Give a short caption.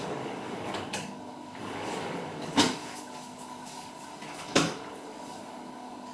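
Painted MDF kitchen cabinet doors on Blum hardware being opened and shut by hand, four knocks as they close.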